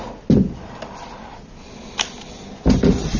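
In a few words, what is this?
whiteboard eraser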